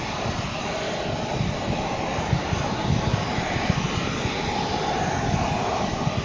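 Gas turbine engines of a large four-engined radio-controlled Avro Vulcan model running on the ground: a steady rushing roar with a thin high whine. Near the end the whine falls in pitch and the roar eases as the turbines slow.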